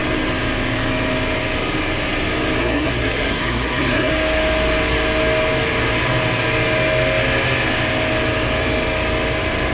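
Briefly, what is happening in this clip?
Steady machine hum of running commercial kitchen equipment: several steady tones over a low rumble and hiss, shifting slightly in strength as the phone moves through the room.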